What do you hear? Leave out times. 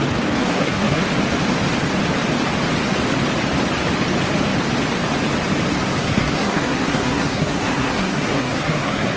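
Steady rushing of a flowing jungle stream, an even wash of water noise with no breaks.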